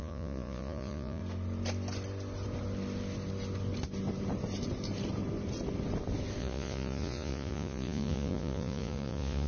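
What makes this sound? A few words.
outboard motor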